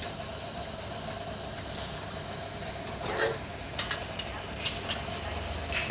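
Steady low background hum with a faint steady tone, scattered light clicks, and a brief louder clatter about three and a half seconds in.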